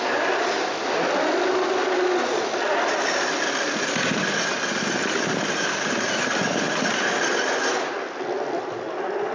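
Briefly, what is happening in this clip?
A FIRST Robotics Competition robot's electric motors running as balls are fed into its intake.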